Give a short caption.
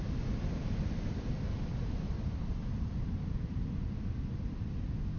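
Ocean waves: a steady low rumble of surf.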